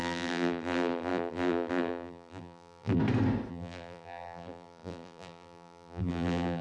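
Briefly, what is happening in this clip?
Woodworking sounds on a plywood-skinned wing frame: several spells of a cordless drill driving screws through batten strips to pull the thin plywood skin down onto the ribs.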